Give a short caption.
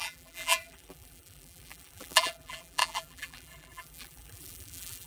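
Eating utensils clinking against a dish or pan at a meal: several separate clinks, each ringing briefly.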